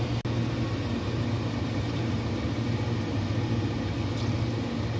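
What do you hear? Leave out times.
Curry sauce boiling in a stainless steel pot over a steady low hum, with a few light clicks of a wooden spoon against the pot as it is stirred.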